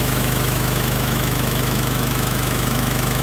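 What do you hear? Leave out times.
Kohler Pro engine of a Clarke bandsaw mill running steadily at an even speed, a constant engine hum with no change in pitch.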